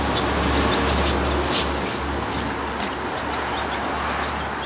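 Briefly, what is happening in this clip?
Farmyard animal sounds with birds chirping in short scattered calls over a steady low rumble.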